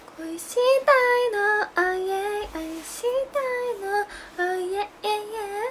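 A young woman singing a tune on her own, unaccompanied, in short phrases of a few notes with brief breaks and sliding pitches between them.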